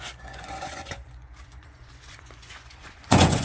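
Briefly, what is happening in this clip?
Hollow concrete blocks being set down on a pickup truck's tailgate and stacked.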